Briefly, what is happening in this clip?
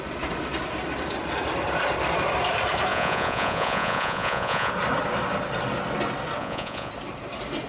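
Snowplow truck passing, its engine and plow blade scraping and rattling along the snow-covered road.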